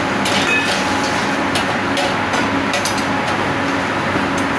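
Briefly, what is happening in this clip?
Scattered light clinks of a metal utensil against a ceramic plate and a small steel bowl while a dish is garnished, in small groups, over the steady hum of kitchen ventilation.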